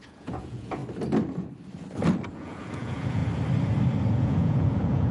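A few short knocks, then a wind tunnel's fan spinning up: rushing air grows louder over a second or two and then holds steady.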